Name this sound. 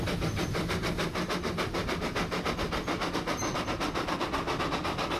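steam whistle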